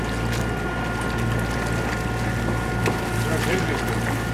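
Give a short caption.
Sailing yacht under way on its inboard diesel engine: a steady low engine drone with a few constant higher tones, over an even rush of water and wind noise.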